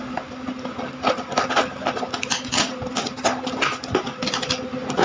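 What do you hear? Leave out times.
A small cardboard parcel being cut open, first with a knife along the packing tape and later with scissors through the tape and a cardboard flap. The cutting gives scraping, tearing and many sharp crackles and clicks at irregular intervals.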